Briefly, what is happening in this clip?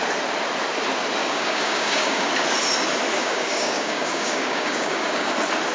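Autorack freight cars rolling past with a steady rumble and rattle of wheels on rail.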